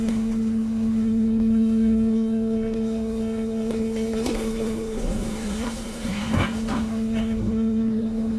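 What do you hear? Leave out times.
Hydraulic waste compaction press's pump unit running with a steady hum.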